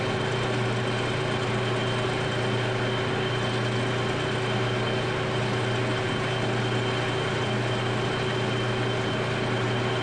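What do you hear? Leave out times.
Metal lathe running at a steady speed, a brass valve part spinning in its chuck while the tool takes a light facing cut across the sealing surface: a steady hum with a faint high whine, holding the same pitch throughout.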